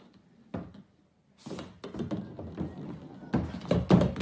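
Scattered knocks and thuds of a cat batting a small plastic ball against a hollow plastic toddler slide and scrambling on it, with near-silent gaps between them. The loudest thuds come about three and a half seconds in, as the cat lunges.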